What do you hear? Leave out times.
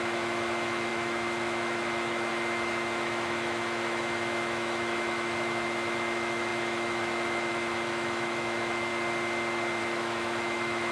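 Echo backpack leaf blower running steadily at constant throttle: a steady rush of air from the fan with a fixed engine drone and a steady high whine.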